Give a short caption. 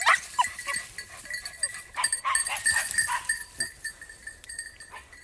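Animal cries in brush.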